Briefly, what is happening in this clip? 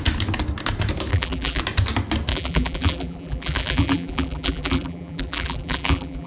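Typing on a Keychron K1 low-profile mechanical keyboard with brown Gateron tactile switches: a fast, steady run of keystroke clicks with a few short pauses. The typing noise is minimal.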